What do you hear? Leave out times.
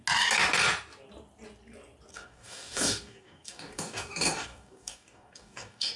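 Metal spoon clinking and scraping against a dish while eating.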